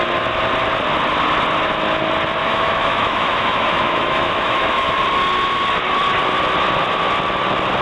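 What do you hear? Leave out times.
Touring race car's engine heard from inside the car at racing speed in the wet, over a steady hiss.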